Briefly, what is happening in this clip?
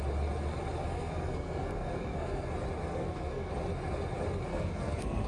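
Engine and road noise of a moving vehicle heard from inside its cab: a steady low rumble.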